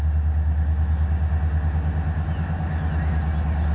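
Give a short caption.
Diesel freight locomotives running with a deep, steady engine rumble.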